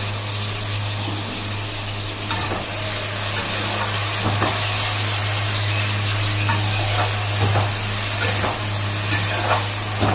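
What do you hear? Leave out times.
Water running from a kitchen tap into the sink, a steady hiss, with a few knocks and clinks of things handled in the sink. A steady low hum underneath.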